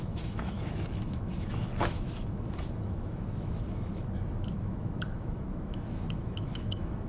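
Sheets of paper being handled, with scrapes and rustles, over a steady low room hum; later a few light, sharp clicks, like a brush tapping against a small glass beaker.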